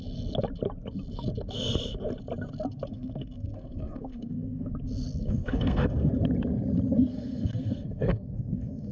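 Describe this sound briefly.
Underwater sound picked up by a camera: a steady low rumbling wash of water, with scattered sharp clicks and crackles and a few louder gurgling swells.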